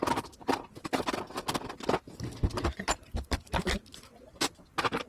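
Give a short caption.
Makeup products and brushes being picked up and set down on a tabletop: an irregular string of light clicks and taps.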